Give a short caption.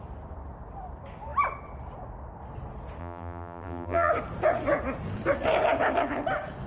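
Canine yips and whines.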